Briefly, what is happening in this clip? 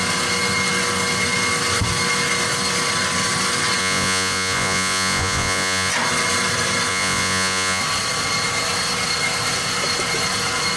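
Steady hum of kitchen machinery, a drone holding several fixed tones, with a few light knocks and clinks of utensils and containers on steel now and then.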